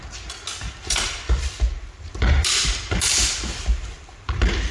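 Spadroon blades clashing and scraping during sparring, with footwork on a sports-hall floor. Sharp clashes come about a second in, twice in quick succession around the middle, and again near the end, with lighter knocks and thumps between.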